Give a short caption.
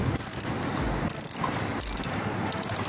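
Nylon cable tie being pulled tight around a metal pole, its teeth ratcheting through the lock in a series of short zips.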